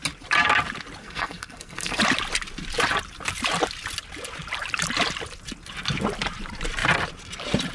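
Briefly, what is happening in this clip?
Water splashing and trickling in irregular bursts as objects are handled in shallow water.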